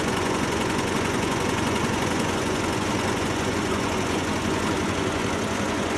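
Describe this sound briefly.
Tajima multi-head embroidery machine stitching logos onto caps: a steady, rapid mechanical clatter of the needles.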